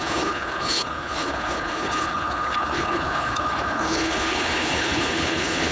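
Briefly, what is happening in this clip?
Gouge cutting a spinning cherry blank on a WEN wood lathe, peeling off shavings with a rough hissing cut. The cut stops and starts again and again as the tool is lifted off and put back. The lathe runs steadily underneath.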